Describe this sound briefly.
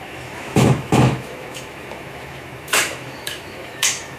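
Wet mouth sounds of someone licking food off their fingers after a meal.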